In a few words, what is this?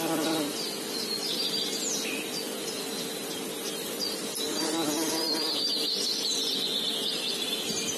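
songbird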